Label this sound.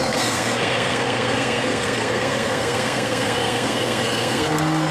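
metal lathe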